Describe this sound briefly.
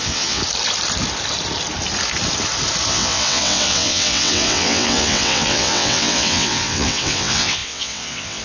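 Water trickling and splashing from a spout and a wooden ladle onto stones and fallen leaves. The sound changes abruptly several times.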